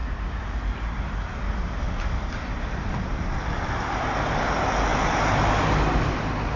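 A car driving past on the road, its tyre and engine noise swelling and fading about halfway through, over a steady low traffic rumble. A sharp click near the end.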